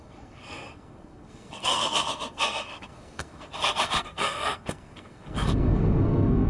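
An older man's voice gasping and panting in short, ragged breaths, in two clusters. Near the end a loud, low, steady hum sets in.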